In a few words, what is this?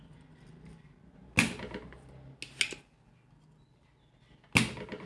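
desoldering pump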